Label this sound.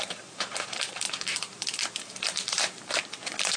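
card pack wrapper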